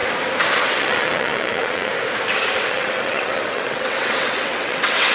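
Ice hockey play on a rink: a steady arena din broken by three sudden sharp scrapes or hits from skates, sticks and puck on the ice, a little after the start, about halfway and near the end, each fading in the hall's echo.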